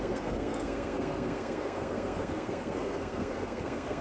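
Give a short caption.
Bus engine and road noise heard from inside the cabin while driving a winding hill road.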